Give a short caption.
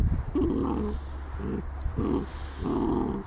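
Armenian gampr puppies growling over bones, about five short low growls in a row.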